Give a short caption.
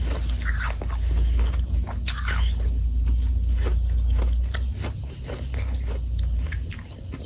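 Close-up crunching of a mouthful of powdery ice being bitten and chewed.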